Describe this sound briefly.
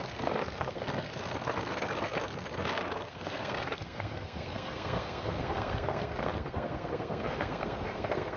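Strong gusting blizzard wind buffeting the microphone, a dense roaring rush that surges and eases with the gusts.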